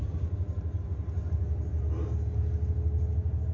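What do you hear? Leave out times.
Cabin sound of a natural-gas (CNG) city bus under way.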